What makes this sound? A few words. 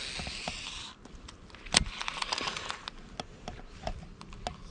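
breathing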